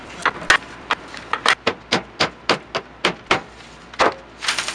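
Mallet blows, partly through a wooden dowel, knocking on the rusty end bell of an old Century electric motor to drive it off the frame: about fifteen sharp knocks at an uneven two to four a second. A different, steadier noise starts near the end.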